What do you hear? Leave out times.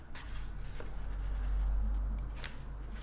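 Pages of a thick paperback book being leafed through: a few short, crisp rustles of paper.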